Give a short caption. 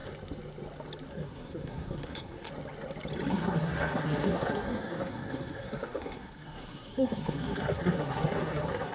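Scuba diver breathing through a regulator underwater.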